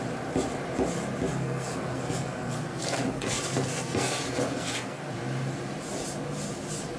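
A cloth rubbing finish oil over a walnut wooden cup, making repeated soft scuffing strokes, with a few light knocks as the cup is turned in the hands. The strokes come thickest about three to five seconds in.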